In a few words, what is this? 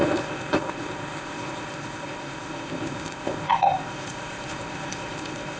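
rain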